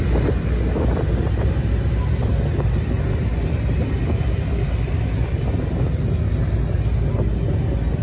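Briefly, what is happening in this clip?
Passenger ferry under way.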